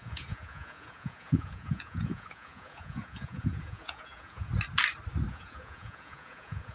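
Kinder Joy plastic capsule halves and wrappers being handled: scattered light plastic clicks and crinkles over soft low thumps of handling, with a louder crackle a little past the middle.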